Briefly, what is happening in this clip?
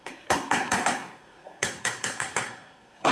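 Small hammer tapping brass rosette ornaments onto the side plate of a mini brass cannon's carriage.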